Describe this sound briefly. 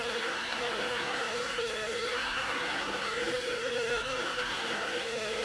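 ILIFE cordless stick vacuum running while it is pushed over a tiled floor: a steady motor whine over the rush of air.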